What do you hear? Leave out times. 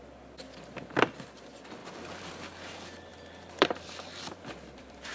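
Two sharp knocks as items are set down and taken from a box.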